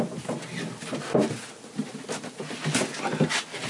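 OSB board pieces being handled: one sharp wooden knock about a second in, then a few lighter knocks and rustling.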